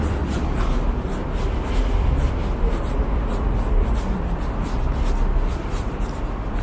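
Footsteps on a paved sidewalk at a steady walking pace of about two steps a second, over a low, steady street rumble.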